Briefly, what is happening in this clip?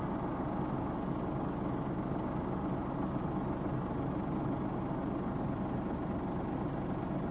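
Fendt 5220 E combine harvester running at work in a pea field, its engine and threshing machinery giving a steady, even drone.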